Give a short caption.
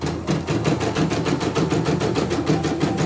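CNY E900 computerised embroidery machine stitching a design, its needle bar driving up and down in a rapid, steady rhythm. It is running a test stitch-out after repair.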